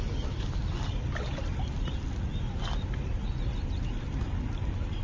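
Steady low rumble of outdoor background noise at a lakeshore, with a few faint ticks scattered through it.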